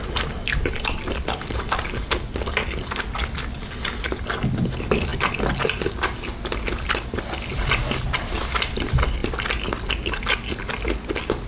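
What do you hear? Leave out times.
Close-miked chewing of sauce-soaked cabbage from spicy tteokbokki: a steady run of small wet, clicky mouth sounds.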